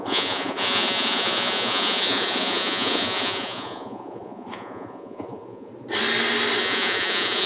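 Small cordless electric screwdriver running in two spells of a few seconds each, driving the screws in the top of an equipment case; the first spell starts with a short burst and a brief stop.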